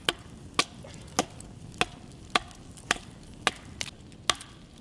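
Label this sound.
hand saw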